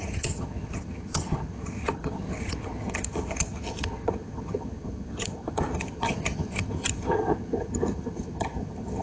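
Scissors snipping through wrapped acrylic DK yarn loops on a fork, cutting the loops to make a pom-pom. The snips come as a run of quiet, irregular clicks.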